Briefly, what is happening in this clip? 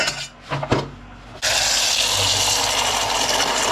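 Kitchen knife chopping fiddlehead fern stems on a wooden cutting board: a quick, irregular run of sharp chops.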